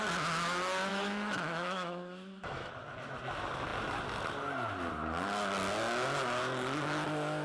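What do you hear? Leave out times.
Rally cars, among them a Škoda Fabia and a Ford Fiesta, driven flat out through a stage one after another. Their engines rev hard, the pitch climbing and dropping sharply again and again with gearshifts and braking.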